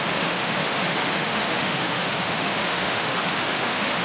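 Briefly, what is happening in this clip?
Steady rain falling: an even hiss with no let-up.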